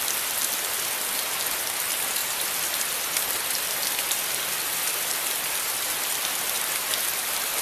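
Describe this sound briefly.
Steady rain: an even hiss full of fine drop patters.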